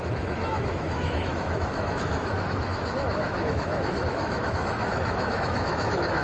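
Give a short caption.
Hornby P2 OO-gauge model steam locomotive and its coaches running along layout track.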